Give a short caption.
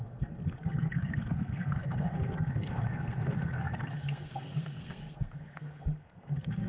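Scuba diver breathing through a regulator underwater, heard from the diver's own camera: short hissing inhalations and longer rumbling, bubbling exhalations, about five breaths in a steady rhythm.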